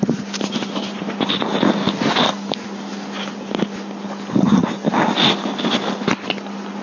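Handling noise: scattered clicks, taps and rustling as something is moved about close to the microphone, over a steady low hum.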